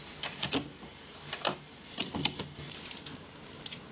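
Scattered clicks and knocks of a 3D-printed plastic exhaust port being handled and fitted onto a laser engraver's housing, over a steady low hum.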